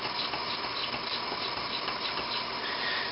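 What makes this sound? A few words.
clicks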